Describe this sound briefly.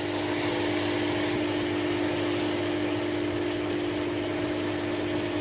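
Whole masoor lentils frying in oil in a kadhai: an even sizzling hiss under a steady low hum.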